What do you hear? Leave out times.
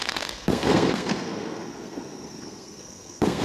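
A 19-shot consumer fireworks cake with 1.5-inch (40 mm) tubes firing.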